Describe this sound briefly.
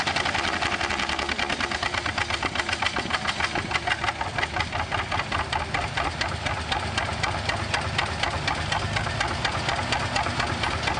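John Deere G tractor's two-cylinder engine running steadily, each firing beat distinct in an even rhythm.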